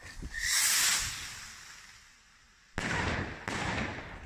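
Firework rocket from a Polar assortment launching with a loud whoosh that fades as it climbs. About two seconds later it bursts with a sharp bang, a second crack and crackling.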